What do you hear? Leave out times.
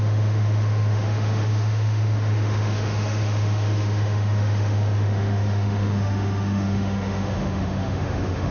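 Motorboat engine running steadily at speed, a low drone, with wind and splashing chop across the hull and microphone.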